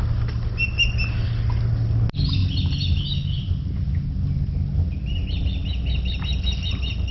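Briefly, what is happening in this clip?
Songbirds singing in the swamp trees, repeated phrases of rapid high notes for much of the time, over a low steady hum.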